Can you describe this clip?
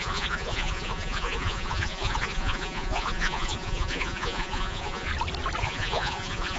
sonido de un pequeño rio a las afueras de un pueblo en Oaxaca, Mexico. a diferencia del anterior este es un chapoteo mas pequeño de la corriente
sound of a small river on the outskirts of a town in Oaxaca, Mexico. unlike the previous one, this is a smaller splash of the current of the river